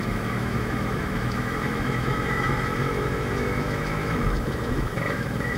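Yamaha RX100's two-stroke single-cylinder engine running steadily as the motorcycle rides along a dirt track.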